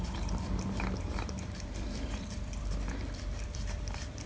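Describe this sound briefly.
Two British Shorthair cats licking a frozen tuna-brine ice lolly.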